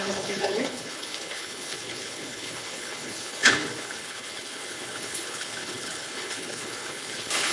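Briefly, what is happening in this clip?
Masala paste sizzling as it fries in oil in a steel kadai, worked with a steel spatula.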